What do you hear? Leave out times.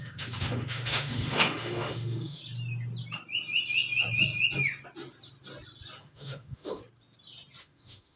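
Work noise from fitting ceiling boards to a steel frame: two stretches of a low hum with clatter and knocks. Small birds chirp throughout.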